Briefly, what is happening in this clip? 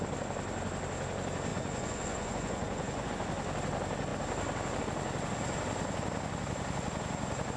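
CH-47 Chinook tandem-rotor helicopter coming in to land and settling into a low hover: a fast, steady beat of rotor blades with a thin high turbine whine over it.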